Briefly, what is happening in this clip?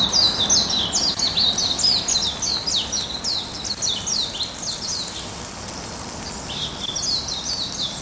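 Food frying in hot oil in a pan: a steady sizzle with dense, rapid crackling.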